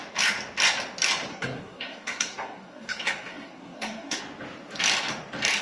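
Hand ratchet wrench clicking in short back-and-forth strokes, about two a second with small pauses, tightening the bolts of the mini bike's handlebar clamps.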